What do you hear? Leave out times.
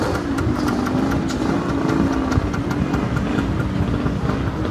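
Outdoor background ambience: indistinct voices of people around, over a steady low rumble.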